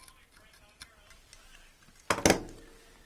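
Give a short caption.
Small blade cutting the tag end of nylon rod-wrapping thread: faint handling ticks.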